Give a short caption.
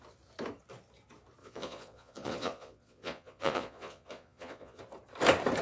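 Plastic clicks, knocks and rattles as the remote sensor assembly and its plastic bracket are handled and fitted back into a Daikin wall-mounted air conditioner's indoor unit.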